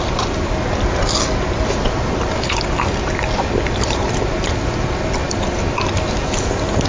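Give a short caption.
Close-miked chewing and biting of a Double Quarter Pounder with Cheese: faint, wet mouth sounds with many small crunches and clicks.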